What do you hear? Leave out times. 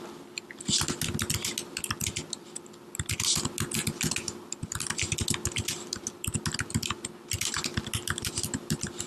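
Typing on a computer keyboard: several bursts of rapid keystrokes with short pauses between them.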